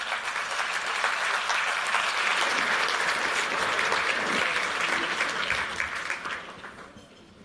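Audience applauding; it starts at once and dies away about six and a half seconds in.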